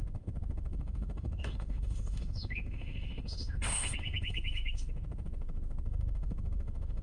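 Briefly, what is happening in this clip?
Small birds chirping and calling.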